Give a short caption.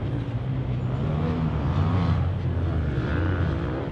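Dirt-bike engines running, with several rising revs, over indistinct voices.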